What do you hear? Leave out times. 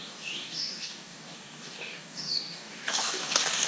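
Shallow trout stream running, a steady rush of moving water, with birds chirping a few times.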